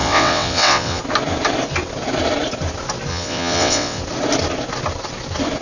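Small clicks and taps of a hard 3D-printed plastic tensioner part and metal hardware being handled and fitted, the sharpest click about half a second in.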